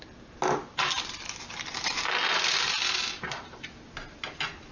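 Small loose metal hardware (washers, nuts and screws) clinking as it is handled: two sharp clicks about half a second and a second in, a longer jingling rattle in the middle, then a few small clicks.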